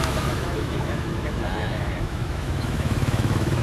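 Street traffic with a motorbike engine running close by, a steady low rumble that swells a little near the end.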